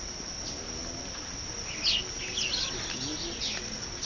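Small birds chirping: a few short, sharp chirps about two seconds in and a couple more over the next second and a half, over a steady thin high-pitched tone.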